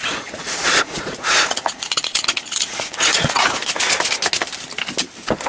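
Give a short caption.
Sand crunching and scraping with light metal clinks and knocks as a freshly cast aluminium anchor is worked loose and pulled from its sand mould.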